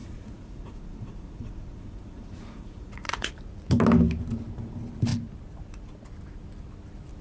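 Craft tools handled on a paper-covered table: a few light clicks about two and a half seconds in, then a louder knock as a pair of plastic-handled scissors is picked up, and one more click a second later.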